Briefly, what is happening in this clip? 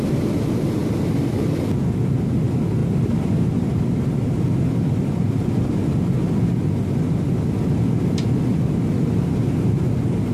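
Steady jet airliner cabin noise inside a Boeing 777-300 in cruise: an even, low rush of engines and airflow.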